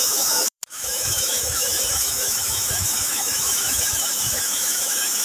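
Steady outdoor background hiss beside a small stream, cut off completely for a moment about half a second in by an edit. Low rumbles come and go through the middle.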